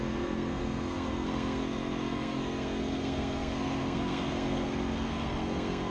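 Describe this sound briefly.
Stock car's V8 engine running flat out, heard from inside the cockpit: a loud, steady drone holding a near-constant pitch.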